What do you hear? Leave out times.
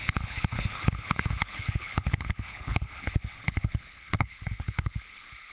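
A windsurf board sailing over choppy water: water rushing and slapping against the board in rapid irregular thumps, with wind buffeting the action camera's microphone.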